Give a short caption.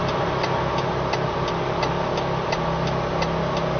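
Car engine idling at a standstill.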